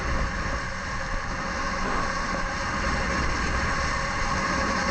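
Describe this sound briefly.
Steady rush of wind over the microphone, mixed with the hiss of sliding down a packed-snow ski slope, rising and falling a little without a break.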